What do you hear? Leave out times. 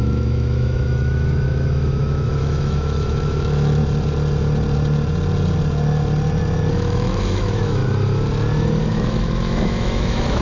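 Motorcycle engine running while riding.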